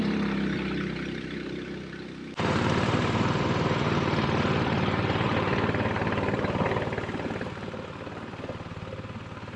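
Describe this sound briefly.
Small gas engine of a long-tail mud motor running steadily as it drives a canoe, with bursts of rushing water along the hull.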